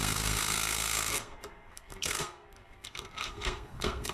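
Skil ID573901 20 V impact driver hammering a 3-inch lag screw into a wooden beam: a dense, rapid rattle of impacts for about a second and a half, then scattered separate knocks, then another short hammering burst near the end.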